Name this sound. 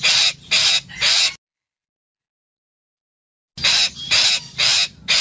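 parakeet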